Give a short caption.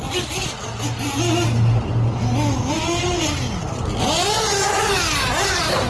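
Small nitro engine of an HB Racing D819RS 1/8-scale RC buggy revving up and down in repeated throttle bursts.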